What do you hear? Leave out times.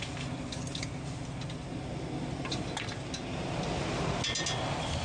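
Small sharp metallic clicks and clinks of a crimping tool and butt connectors being worked onto thin wires, a few at a time with pauses between.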